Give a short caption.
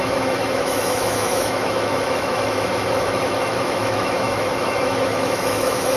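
Metal lathe running steadily with a large electric motor armature spinning in the chuck, a continuous hum and hiss with a steady mid-pitched tone, as its copper commutator is turned with a carbide tool.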